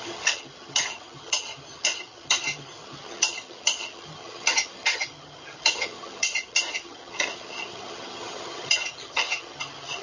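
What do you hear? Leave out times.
Kitchen knife chopping tomato on a cutting board: uneven runs of quick, sharp taps as the blade strikes the board.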